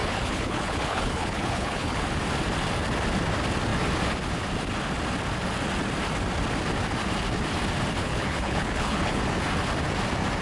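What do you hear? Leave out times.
Steady rushing wind and road noise from a moving vehicle, with no distinct events.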